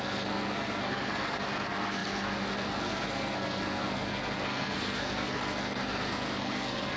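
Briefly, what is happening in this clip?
Sawdust rotary dryer line running: a steady, loud machinery drone with a constant low hum from its drive motors.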